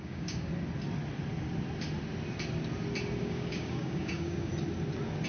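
Ratchet wrench clicking in strokes about twice a second as it turns a bolt on a metal gearbox casing, over a steady low mechanical rumble.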